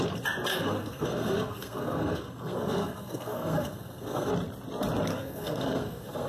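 GE Super Capacity top-load washing machine agitating a full load: the dual agitator churns water and clothes, making a rhythmic sloshing swish that swells a little faster than once a second.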